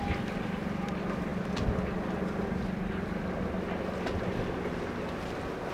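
Wind on the microphone over a low steady hum, which stops about five seconds in, with a few faint clicks.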